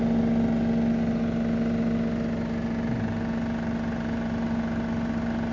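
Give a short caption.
Melag Vacuklav 31B autoclave's vacuum pump running steadily during the vacuum drying phase of a test cycle, a continuous low motor hum with a steady tone.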